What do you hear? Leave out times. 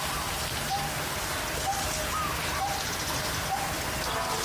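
Background birdsong.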